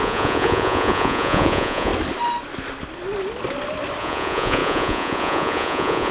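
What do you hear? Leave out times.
Sur Ron Ultra Bee electric dirt bike riding rough ground: its electric motor whine rises and falls with the throttle over a steady rush of noise, with scattered knocks from the bike hitting the terrain.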